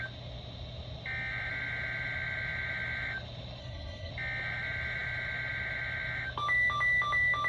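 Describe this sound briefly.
EAS data header sent over NOAA Weather Radio: three bursts of two-pitch warbling data tones.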